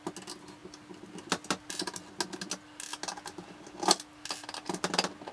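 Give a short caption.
Irregular clicks, taps and clatter of a screwdriver, screws and the sheet-metal and plastic parts of a DVD player being taken apart by hand.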